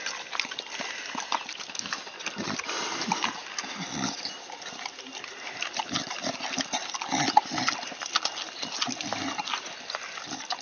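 Two blue Staffordshire bull terriers eating wet food from a plastic bowl held in a person's hands: continuous wet licking, chewing and lip-smacking, with many irregular small clicks.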